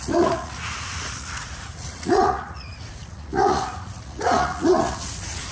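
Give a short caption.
A dog barking in short barks: a quick run of five.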